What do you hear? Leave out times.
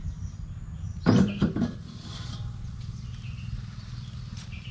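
Birds chirping.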